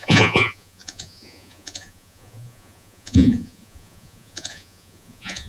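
Computer clicks picked up over a video-call microphone. A loud cluster comes about half a second in and another about three and a half seconds in, with a few faint ticks between.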